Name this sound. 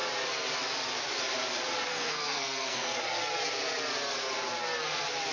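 racing motorcycle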